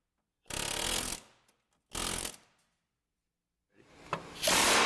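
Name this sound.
air chisel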